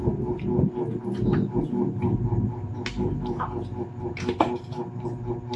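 Eating sounds: crisp fried chicken being torn apart by hand and chewed, with scattered clicks and taps of spoons on plates, the sharpest click about four and a half seconds in. A steady hum runs underneath.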